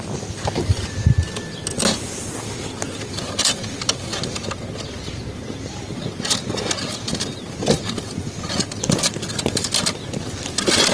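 Scattered sharp clicks and rustles of a coil of black plastic hose being handled while the ties binding it are undone; the loudest click comes about three and a half seconds in.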